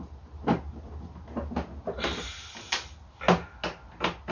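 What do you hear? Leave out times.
Irregular clicks and knocks of hand tools and plastic body panels as a Honda Vision scooter's floor panel is being unbolted.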